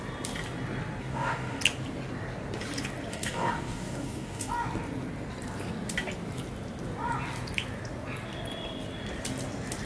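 Eating by hand: wet mouth smacking and chewing of rice and fish curry, with fingers squishing the rice on a steel plate and short sharp clicks against the plate. The loudest click comes a little over a second in.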